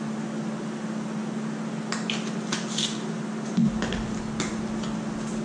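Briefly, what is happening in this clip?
Small plastic spice-jar caps clicking as the jars are opened and closed.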